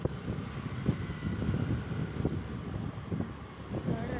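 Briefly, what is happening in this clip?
Wind rushing and buffeting over the phone's microphone on a moving motorcycle, with the motorcycle's engine and road noise underneath.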